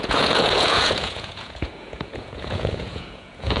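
Rustling and crackling of a quilted handbag being handled and turned over, loudest in the first second, followed by a few faint clicks.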